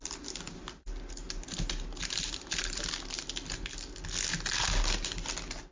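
Foil wrapper of a Topps Chrome trading-card pack crinkling and tearing as it is opened by hand. The crackling is loudest about four and a half seconds in and stops abruptly about a second before the end.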